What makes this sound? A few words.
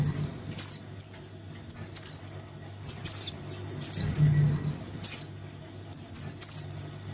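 bird chicks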